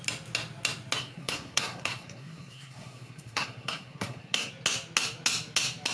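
Hammer striking a punch held against the end plate of a 1 HP monoblock pump motor, working round the rim to knock the plate off the motor body. Two runs of quick, even metallic taps, about three to four a second, with a short pause between them, over a steady low hum.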